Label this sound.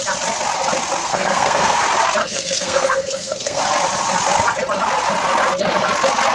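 pencil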